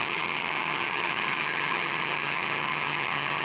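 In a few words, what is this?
jet engine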